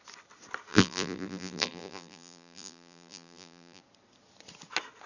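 Handling noise: fingers and small plastic toy figures rubbing and clicking close to the microphone, a scatter of sharp clicks and short rustles, the loudest about a second in.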